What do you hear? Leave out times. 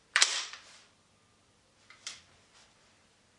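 Sharp plastic-and-metal clicks and clacks from the parts of a WE MSK (Masada ACR) gas blowback airsoft rifle being worked by hand, such as its folding stock. About a dozen at irregular intervals, some in quick pairs, with short quiet gaps between.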